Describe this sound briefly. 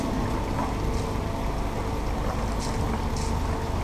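Narrowboat's diesel engine running steadily as the boat moves slowly ahead, a low even hum.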